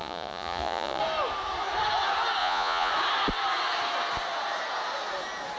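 Football crowd in the stands shouting and calling, swelling louder about half a second in as an attack reaches the goalmouth. Two dull thumps come near the middle.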